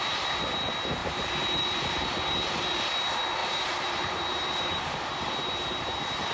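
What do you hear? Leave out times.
Jet airliner's turbofan engines running loud and steady: a broad rush of engine noise with a constant high-pitched whine over it.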